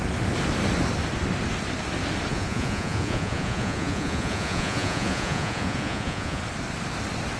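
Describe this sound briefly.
Small surf breaking and washing up a sandy beach in a continuous wash, with wind buffeting the microphone.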